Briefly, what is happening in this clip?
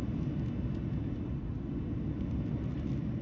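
Steady low rumble of a Ryanair Boeing 737's engines and rushing air, heard from inside the passenger cabin on final approach to landing.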